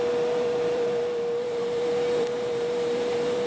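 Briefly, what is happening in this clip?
Cabin noise of an Embraer E-175LR taxiing.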